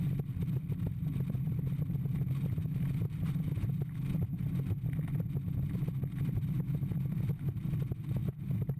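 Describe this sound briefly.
Skeeter bass boat under way. Its outboard engine and the hull running through the water make a loud, steady rumble, mixed with wind rushing over a camera on the bow.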